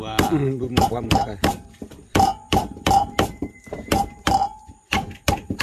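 A large kitchen knife chopping a bundle of lemongrass stalks on a chopping block: a steady run of quick, sharp chops, about three a second.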